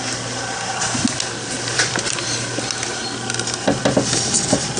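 A few scattered light clicks and taps from hands handling small metal parts and tools, with a quicker cluster of them about four seconds in.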